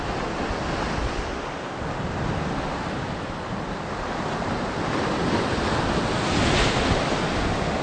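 Lake Superior waves washing and breaking against a rocky shoreline, a steady surf with one louder crash about six and a half seconds in. Wind buffets the microphone underneath.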